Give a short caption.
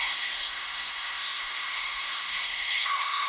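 Light clicks and taps of metal parts as a bit is fitted into an electric plunge router.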